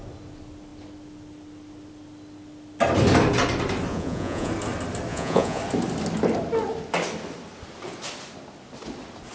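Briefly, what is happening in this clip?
Deve-Schindler D-series roped-hydraulic elevator running during travel.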